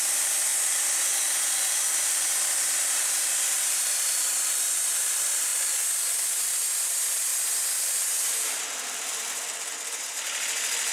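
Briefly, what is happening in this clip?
Wood-Mizer LT40 band sawmill running, its bandsaw blade cutting along a cottonwood log with a steady engine note and a high hiss.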